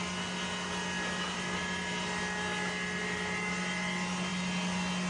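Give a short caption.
Baker Blue Streak 3650E bandsaw mill running on its 50 HP electric motor while a squared log is fed through the band blade: a loud, steady low hum under broad machine noise.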